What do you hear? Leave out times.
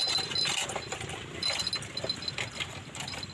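Rapid clicking and rattling of a bird-trap cage's bars as a wild quail pecks and strikes at them to fight the decoy quail inside.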